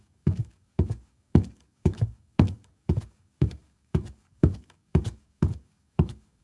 Footsteps Walking On Wooden Floor Fast Pace
Asphalt, Boots, Clothing, Concrete, Fabric, fast-pace, fast-speed, Floor, Foley, Footsteps, Hard-Floor, Hardwood-Floor, Heels, High-Heels, Man, Quiet, Running, Shoes, Sneakers, Staggering, Trainers, Trousers, Walk, Walking, Woman, Wood, Wooden, Wooden-Floor